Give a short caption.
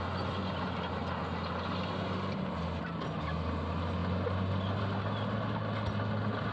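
Heavy diesel earthmoving machinery running steadily.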